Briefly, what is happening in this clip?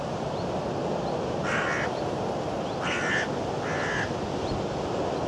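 Steady wind rushing over the microphone.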